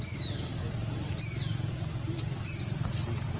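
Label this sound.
animal call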